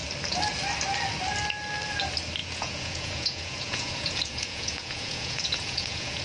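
Carrot slices frying in hot oil in a wok: a steady sizzle with frequent small crackles and pops, as tongs move the pieces. A faint drawn-out tone sounds in the background from about half a second to two seconds in.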